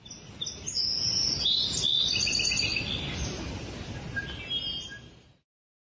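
Recorded birdsong: several birds chirping and trilling over one another, over a faint low outdoor background, fading in near the start and fading out near the end.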